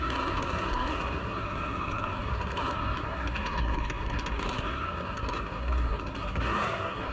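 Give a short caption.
Off-road vehicle engine running under changing throttle, its pitch rising and falling again and again as it is ridden.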